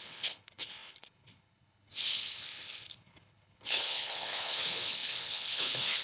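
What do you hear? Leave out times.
Water spraying from a hand-held watering wand onto seedling trays in several bursts.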